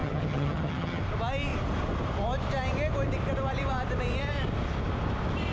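Wind rushing over the microphone on top of a steady vehicle engine rumble while moving along a road, with a voice briefly heard a few times.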